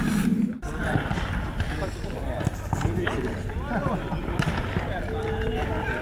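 Ambient sound of an amateur football match on a dirt pitch: players' distant shouts and calls over a steady low hum. A few sharp thuds of the ball being kicked land a second or two apart.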